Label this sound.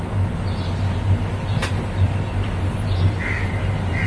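crow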